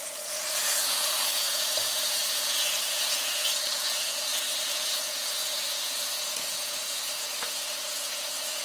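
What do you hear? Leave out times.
Chicken thigh fillets sizzling in hot olive oil in a cast-iron skillet.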